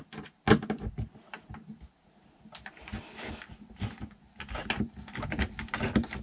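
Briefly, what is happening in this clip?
Manual screwdriver driving a screw into the wooden wall of a cabinet.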